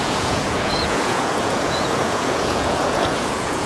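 Surf washing over shallow sand: a steady rush of small breaking waves and foam.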